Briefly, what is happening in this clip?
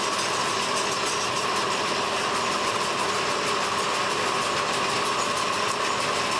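Plastic rope-making machinery running: a steady, loud mechanical din with a constant high hum over it.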